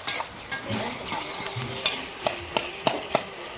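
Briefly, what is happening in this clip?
A perforated steel skimmer stirs chopped bottle gourd and tomato in a steel kadai, clinking and scraping against the pan again and again, while the vegetables fry with a steady sizzle.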